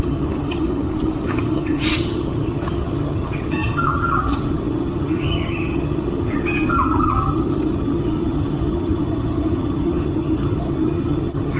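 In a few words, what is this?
birds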